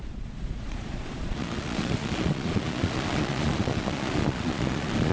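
Ocean surf washing onto a beach: a steady rush of waves.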